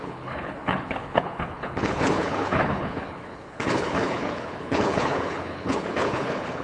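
Fireworks display: a rapid series of bangs and crackles, with the biggest booms at the start and about two, three and a half and five seconds in, each trailing off in a rolling echo.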